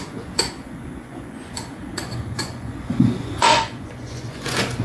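An egg being tapped against the rim of a small drinking glass to crack it: a handful of light, sharp clicks, with one much louder knock about three and a half seconds in.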